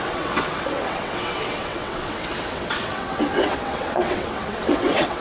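Kitchen clatter over a steady background hiss: from about halfway, a few sharp, irregular knocks of utensils against hard surfaces.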